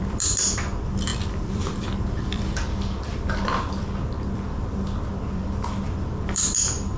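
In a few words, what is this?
clicker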